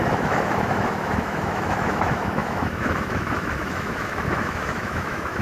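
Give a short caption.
Motorcycle on the move: wind rushing over the microphone, with the engine's steady low hum underneath.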